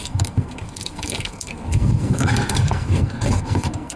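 A long metal tool prying and scraping at a glued bracket under a chipboard shelf, breaking the glue. Irregular clicks, scrapes and crackles, with heavier handling noise a couple of seconds in.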